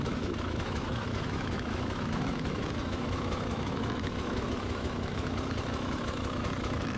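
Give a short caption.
Enduro dirt bike engine running close to an on-board camera mic, the sound thick with wind and trail noise as the bike works down a rocky trail.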